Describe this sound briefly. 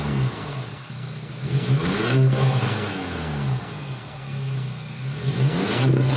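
Audi sedan's tuned quad-tip exhaust, engine idling and blipped several times, the note rising and falling back to idle with each rev.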